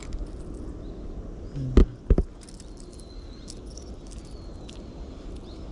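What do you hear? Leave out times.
Outdoor ambience.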